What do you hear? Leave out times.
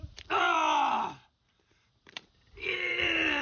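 A man groaning with effort as he forces a very tight nut with a wrench: two long drawn-out groans, each falling in pitch, with a few short clicks between them.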